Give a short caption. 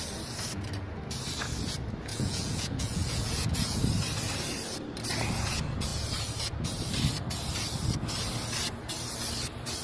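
Aerosol spray can (Dupli-Color) hissing as black paint is sprayed onto a plastic wheel-well liner, in long passes broken by many short pauses, over a low rumble.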